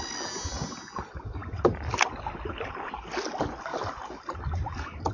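Baitcasting reel's spool spinning as line pays out: a high whine for about a second and a half, falling slightly in pitch as the spool slows. A couple of sharp clicks follow about two seconds in, over small knocks and water sounds against a plastic kayak hull.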